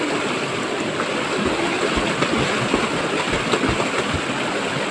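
Fast river water rushing over rocks in a steady, loud wash, the current running strong. A few dull low thumps come in around the middle.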